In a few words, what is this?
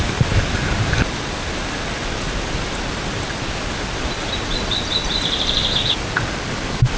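outdoor ambience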